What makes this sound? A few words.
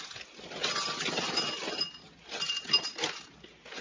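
pouring cereal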